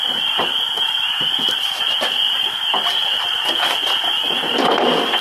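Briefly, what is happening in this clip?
Hand ratchet on 10 mm bolts removing the stock spoiler from a Honda S2000 trunk lid: scattered metallic clicks.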